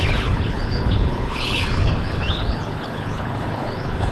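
Steady wind and water noise on an open boat, with a few short, high bird chirps scattered through it.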